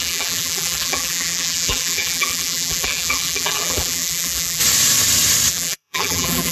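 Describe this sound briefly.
Food sizzling in a frying pan while it is stirred, with scrapes and clicks of the utensil against the pan.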